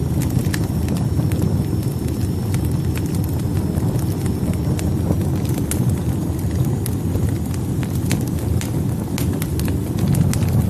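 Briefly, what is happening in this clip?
Log fire in a fireplace crackling: a steady low rumble of flames with irregular sharp pops and snaps.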